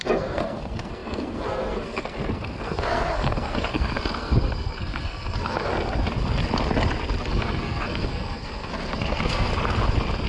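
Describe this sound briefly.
2021 Polygon T8 full-suspension mountain bike descending a rough dirt trail at speed: its tyres rumble over the dirt, and the bike clatters and rattles over roots and bumps. Wind buffets the microphone.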